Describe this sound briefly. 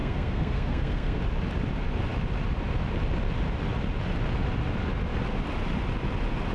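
Wind rushing over the microphone of a camera on a Honda ADV 160 scooter cruising at highway speed, with road and engine noise underneath. The noise is loud and steady throughout.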